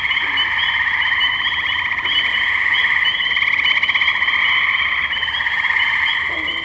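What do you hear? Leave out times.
Dense chorus of many tree frogs calling at once, their overlapping trills merging into a continuous pulsing sound at several pitches.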